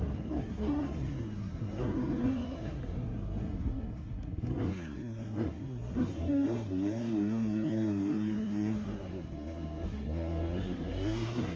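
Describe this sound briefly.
KTM motocross bike's engine being ridden hard, its pitch repeatedly climbing and dropping as the throttle is opened and closed through the turns and gear changes.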